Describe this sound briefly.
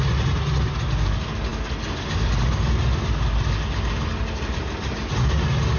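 A 1969 Chevrolet Camaro's 427 cubic inch big-block V8 running at idle.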